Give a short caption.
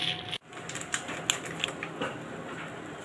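Plastic piping bag crinkling, with small clicks, as butter cookie dough is squeezed out onto parchment paper, over a steady hum.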